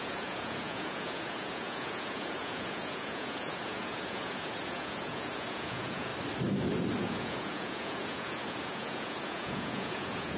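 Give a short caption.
Steady rain falling on forest leaves.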